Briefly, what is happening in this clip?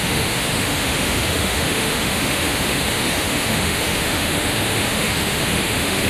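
Loud, steady rushing of a waterfall's falling water.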